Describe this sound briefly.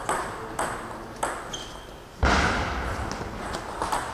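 Table tennis ball clicking off the rackets and table in a rally.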